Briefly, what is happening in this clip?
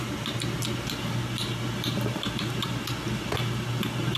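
Kitten chewing and licking a person's hair.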